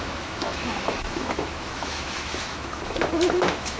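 Soft clicks and knocks of an infant car seat and its straps being handled while a newborn is settled in. About three seconds in comes a brief soft cooing voice.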